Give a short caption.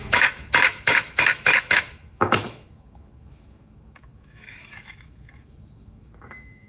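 Hammer blows on metal: a few lighter knocks.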